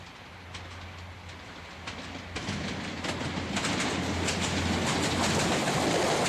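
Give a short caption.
Stadler FLIRT passenger train approaching and passing close by.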